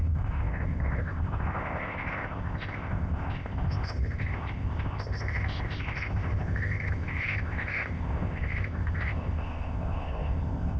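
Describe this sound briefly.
A chorus of black-spotted pond frogs (Pelophylax nigromaculatus) calling from the pond.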